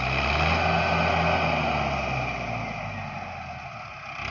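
Mahindra Arjun 555 DI tractor's diesel engine running hard as it pulls a heavy tandem disc harrow. It is loudest over the first two seconds, then eases off a little before picking up again near the end.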